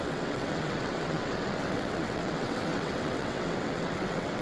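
Steady hiss with a low hum underneath: background room noise, unchanging throughout.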